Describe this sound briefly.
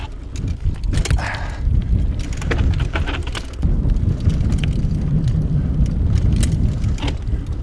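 Mountain bike being ridden over rough ground: a low rumble from the tyres with rapid rattling and clicking from the bike's frame and chain.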